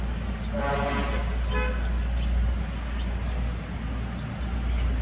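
Steady low rumble, with two short pitched toots: one about a second in and a shorter one just before two seconds.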